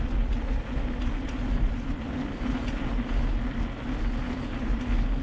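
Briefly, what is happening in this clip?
Steady road noise of a mountain bike ride: deep wind rumble on the camera microphone and tyre hum.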